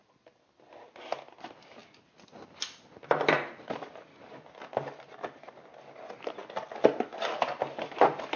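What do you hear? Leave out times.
Cardboard product packaging and a clear plastic blister tray being opened and handled: a run of irregular rustling, scraping and crinkling, with many small clicks and knocks against a wooden tabletop.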